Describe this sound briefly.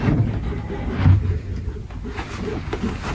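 Rubbing and handling noise with a few scattered sharp wooden knocks and brief squeaks, as the lower front board of an upright piano is worked loose and taken off.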